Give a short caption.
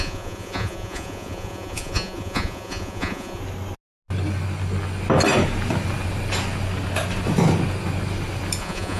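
Utensil tapping and scraping against a pot while spaghetti is stirred in water.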